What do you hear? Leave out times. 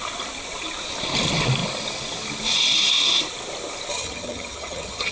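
Scuba diver breathing through a regulator underwater at depth: a slow breath in.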